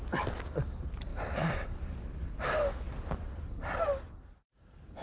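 Men gasping and panting heavily for breath from exhaustion, one loud ragged breath about every second. The sound cuts out briefly near the end.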